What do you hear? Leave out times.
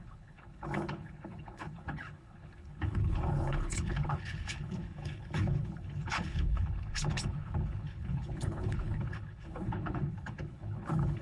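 Sailboat under way: a steady low rumble of wind and water, with irregular clicks and knocks from lines and a winch being worked by hand.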